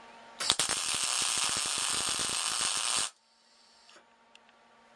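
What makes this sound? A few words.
bench grinder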